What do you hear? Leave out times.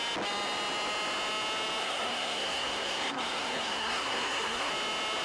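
A DEA 250cc two-stroke superkart engine at full throttle, heard from onboard the kart. Its pitch climbs in repeated ramps, breaking off briefly at each upshift.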